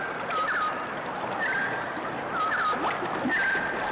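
Birds chirping in short repeated calls, roughly one a second, over a steady hiss of outdoor ambience.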